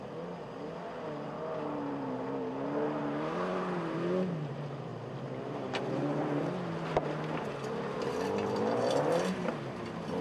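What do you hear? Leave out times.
Volkswagen Golf rallycross cars racing, their engines revving up and down as the drivers change gear and lift through the corners.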